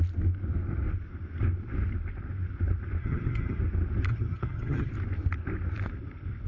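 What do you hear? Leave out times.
Water rushing and splashing over a surfboard-mounted action camera as the board runs through whitewater, with a heavy low rumble of water and wind buffeting the microphone and many sharp crackles of spray.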